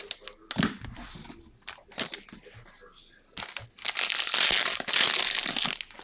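Foil trading-card pack wrappers crinkling and tearing as they are ripped open by hand, in two long bursts, the second starting about three seconds in. A short dull knock about half a second in.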